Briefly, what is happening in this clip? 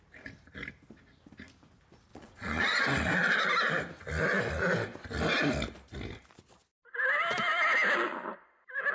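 Horses neighing and whinnying, one call after another with short pauses between.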